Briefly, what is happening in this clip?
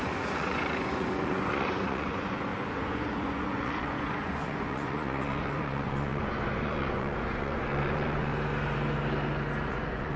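Police helicopter flying overhead.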